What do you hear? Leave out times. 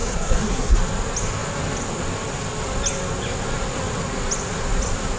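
Honey bees buzzing around an open nuc hive, a steady hum with no break.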